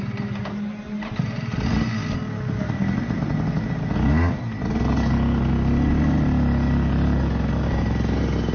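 Kart engine catching about four and a half seconds in, its pitch dipping and rising, then running steadily. Fainter engine noise and a few knocks come before it.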